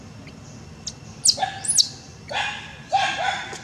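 Infant macaque crying: two sharp squeals that sweep up and down about one and a half seconds in, then two longer, rougher cries. These are the cries of a baby separated from its mother.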